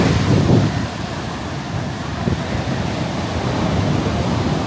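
Ocean surf washing in on a beach, with wind buffeting the microphone, heaviest in about the first second.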